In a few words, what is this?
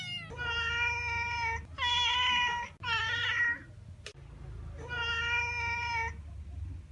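cat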